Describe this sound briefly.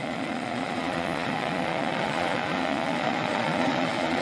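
John Deere S780 combine running steadily with its diesel engine and threshing machinery, slowly growing louder.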